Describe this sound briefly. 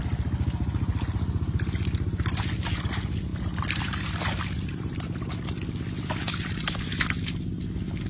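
A small engine running steadily at a low, even pitch.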